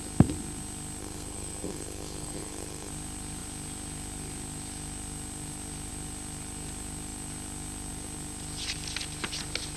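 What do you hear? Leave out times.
Steady electrical hum and hiss in a hall.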